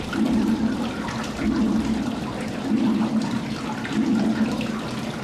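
Running, trickling water with many small drips and clicks, and a low tone that swells and fades four times at even spacing.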